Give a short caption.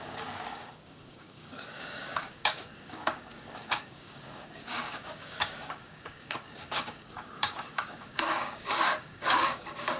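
Rusty cast-iron carriage and slides of an old micro lathe being pushed and shifted along its bed by hand: a string of metal clicks and knocks, with a stretch of metal scraping.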